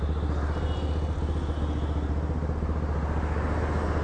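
Bajaj Pulsar NS200's single-cylinder engine, ECU-remapped and fitted with a full-system aftermarket exhaust, running steadily while the bike is ridden, heard from the handlebars.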